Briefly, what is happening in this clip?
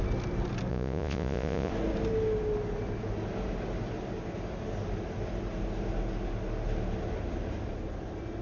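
Car engine and road noise heard from inside the cabin while driving slowly, a steady low rumble.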